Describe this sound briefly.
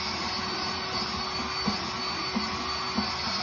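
Cordless drill running steadily, spinning a dryer-vent cleaning brush on threaded rods through the wall duct.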